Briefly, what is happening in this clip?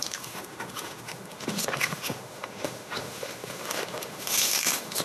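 Close-miked eating: two people chewing and crunching grilled pork belly in lettuce wraps with kimchi, full of wet mouth clicks and crisp crunches.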